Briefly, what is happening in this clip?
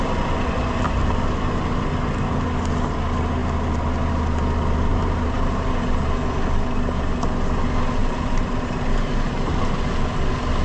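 Dacia Duster SUV driving slowly along a dirt trail, heard close to the front wheel: tyres rolling over dirt and stones under a steady engine and road rumble.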